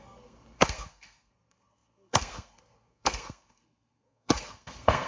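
Pistol shots from a Staccato pistol being fired, six in all. There are four single shots roughly a second apart, then two close together near the end.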